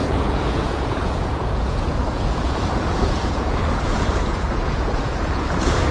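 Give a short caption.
Sea surf washing over rocks: a steady rush of small waves, swelling louder now and then.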